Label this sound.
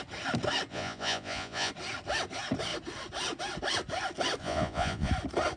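hand saw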